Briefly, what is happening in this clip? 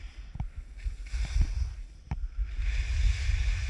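Wind buffeting a camera microphone while skiing downhill, a constant low rumble, with the hiss of skis scraping over packed snow swelling and fading with each turn and a few light knocks.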